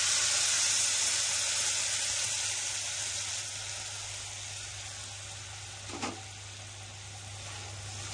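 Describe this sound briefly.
Hot oil sizzling in a kadai as garlic and dried red chillies fry, with a spatula moving in the pan.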